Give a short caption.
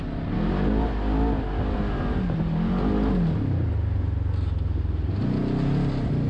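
Offroad side-by-side buggy's engine, heard from the cab, revving up and down over and over with short steadier stretches in between.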